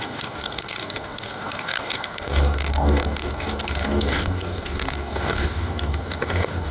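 Scattered small clicks and ticks of a hand tool working the well pump's electrical cable ends. About a third of the way in a low steady hum starts and carries on.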